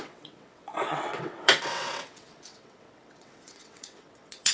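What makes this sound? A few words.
lighter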